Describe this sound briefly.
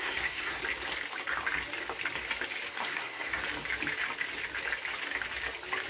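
Coated chicken drumsticks frying in hot oil in a pan, a steady sizzle with many small crackles, as the pieces are turned with chopsticks.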